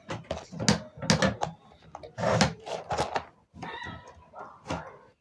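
Sketch pen scratching over paper in short strokes, with light handling taps and rustles on a wooden table, in several brief bursts.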